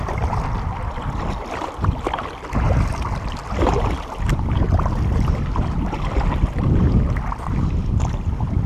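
Kayak moving across a lake: a low, uneven rumble of wind on the camera microphone mixed with water noise around the hull.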